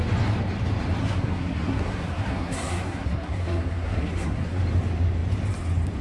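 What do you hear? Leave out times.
Diesel-led track-geometry train passing, wheels clicking over the rail joints above a steady low rumble.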